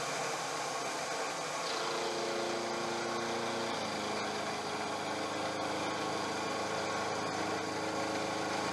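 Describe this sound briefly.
Milling machine spindle running with an end mill cutting a step into a steel vise jaw: a steady machine hum and whine with cutting noise.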